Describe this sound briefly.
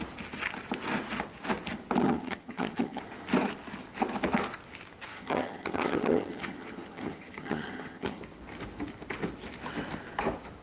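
Irregular clicks, knocks and rattles of a hand tool and fingers working Torx screws out of a car's plastic wheel-arch liner.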